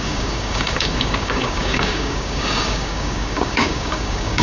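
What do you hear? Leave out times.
Glass vacuum tubes being pushed into the 9-pin sockets on a small tube amplifier's chassis.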